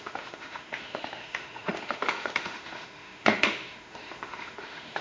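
Wire whisk beating pancake batter in a plastic bowl: a rapid, irregular run of light clicks as the wires strike the bowl, with one louder clatter a little under three and a half seconds in.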